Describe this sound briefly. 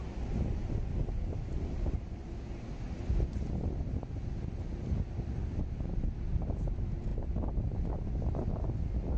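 Wind buffeting the microphone: a continuous low, rumbling noise.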